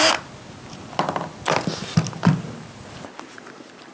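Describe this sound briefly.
Cordless drill with a 2.5 mm bit drilling into a plastic clothespin: a few short trigger blips.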